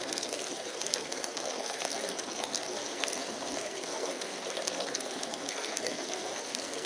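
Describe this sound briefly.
Shallow creek running steadily over rocks and gravel, an even babble with no breaks.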